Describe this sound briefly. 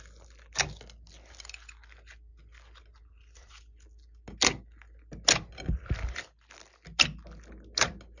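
Slime mixed with clay and foam beads being kneaded and folded by hand, giving irregular sharp pops and crackles as trapped air bursts.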